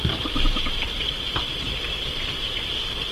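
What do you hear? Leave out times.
A steady hiss, with a few sharp clicks and soft taps as dough rounds are brushed with oil from a bowl and stacked on a floured table.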